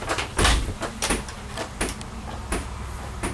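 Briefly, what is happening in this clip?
Footsteps and knocks on a travel trailer's floor, a run of short clicks.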